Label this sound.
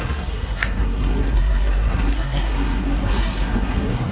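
ship engine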